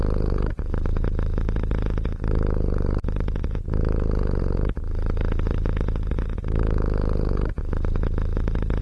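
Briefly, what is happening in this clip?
Domestic cat purring.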